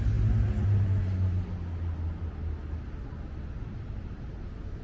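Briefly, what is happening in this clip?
A motor vehicle passes close by.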